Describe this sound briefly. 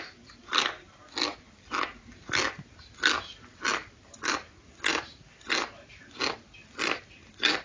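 Cat chewing dry kibble.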